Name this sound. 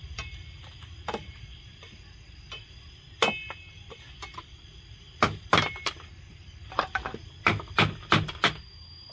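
hammer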